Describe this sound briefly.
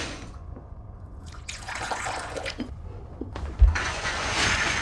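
Tea poured from a teapot into porcelain cups on saucers.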